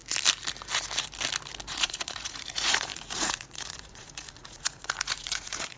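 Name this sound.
card pack wrapper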